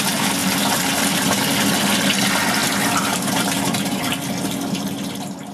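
Water gushing steadily through a dry-trap tundish at about 18 litres a minute, beyond its 12 litre-a-minute rating, from a discharge pipe with an elbow just above the tundish. A steady low hum runs underneath, and the sound fades out near the end.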